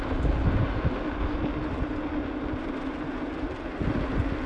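Mountain bike rolling down asphalt: a steady hum from the rolling bike runs under uneven wind buffeting on the microphone.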